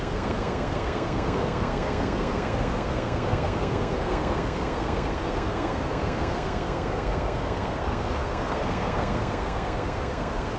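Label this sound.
river rapids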